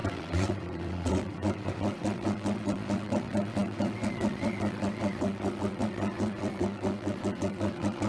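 International Harvester 1066 pulling tractor's engine idling with a lumpy, even beat of about four pulses a second, after two short throttle blips in the first second and a half.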